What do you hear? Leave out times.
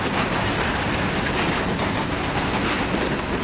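Freight train's hopper cars rolling past at close range.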